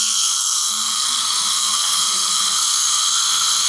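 Dental suction tip in the patient's mouth running steadily: a continuous high hiss with faint steady whistling tones in it.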